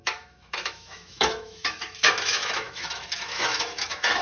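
A car's underbody skid plate being worked loose and pulled down: a few sharp knocks and clinks, then a couple of seconds of scraping and rattling as the panel drags free.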